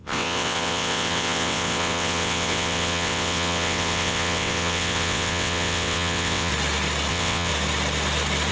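Ninja blender's motor starting suddenly and running at a steady speed, blending almond milk, spinach and berries into a smoothie.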